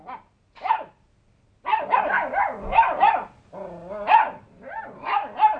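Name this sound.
puppy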